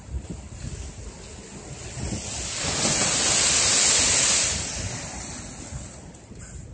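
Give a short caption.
Choppy lake waves crashing and splashing against a concrete seawall.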